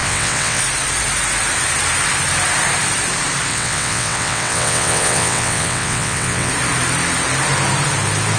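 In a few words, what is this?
background noise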